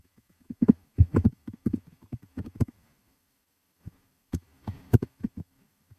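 Computer keyboard being typed: a quick run of key clicks, a short pause, then a few separate key presses, over a faint steady hum.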